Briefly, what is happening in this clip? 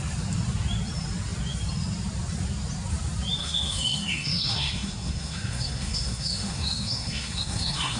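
Oriental magpie-robin singing: phrases of clear whistled notes that step between pitches, with quick sharp downward slurs.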